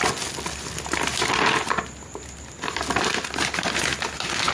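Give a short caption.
Plastic bag of glutinous rice flour crinkling and rustling in irregular bursts as it is shaken and squeezed empty.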